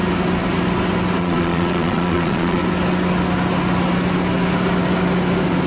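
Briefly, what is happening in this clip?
Aida NC1-110 110-ton gap-frame punch press running idle. Its 10 HP main motor and flywheel give a steady hum with one constant low tone, and no press strokes are heard.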